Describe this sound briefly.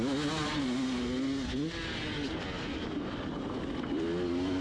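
Two-stroke hard enduro motorcycle engine revving hard with the throttle.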